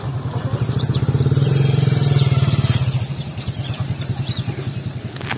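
A small engine running with a fast, even pulse, loudest one and a half to two and a half seconds in and then fading away, with short bird chirps scattered over it.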